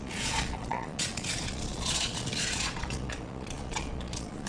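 Kitchen utensils and dishes clinking and scraping while ingredients are handled, with a few sharp clicks, the clearest about a second in.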